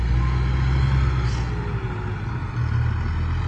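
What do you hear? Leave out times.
Deutz-Fahr Agrotron 6180 tractor's six-cylinder diesel engine running as the tractor drives about.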